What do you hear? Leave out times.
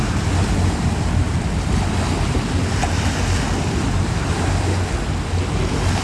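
Wind buffeting the microphone over steady water and wave noise, with a constant low rumble underneath and no sharp events.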